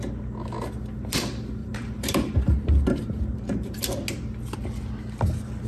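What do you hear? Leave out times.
Cordless electric ratchet running, spinning a bolt out.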